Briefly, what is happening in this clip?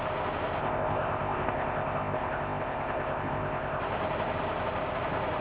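Diesel engine of an old SNCB Brossel railcar idling steadily while the vehicle stands still, heard from down at the bogie.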